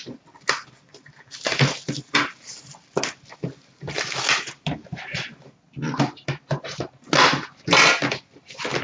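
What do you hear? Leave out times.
Plastic wrap and a cardboard sleeve being crinkled, torn and pulled off a hockey card tin by hand: irregular crackles and rustles.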